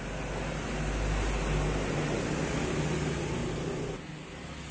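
An engine running steadily with a low hum, dropping away about four seconds in. A single sharp metallic click comes near the end.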